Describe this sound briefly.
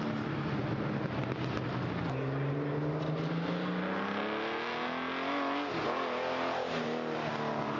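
Vintage race car engine pulling around a track.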